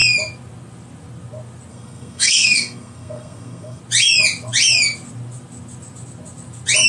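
High-pitched whistling chirps, each a quick upward-sweeping squeak, coming in six bursts: one, then one, then a pair, then a pair near the end.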